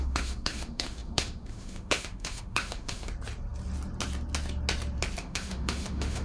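Tarot card deck shuffled by hand: a run of quick, irregular card clicks, a few a second.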